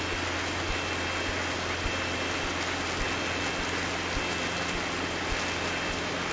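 Cessna 150's four-cylinder Continental O-200 engine and propeller running steadily at climb power, heard inside the cabin as an even, noisy drone.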